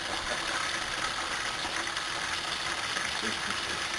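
Propane turkey fryer giving a steady hiss from the pot of hot frying oil, with the cooked turkey hanging just above it dripping grease.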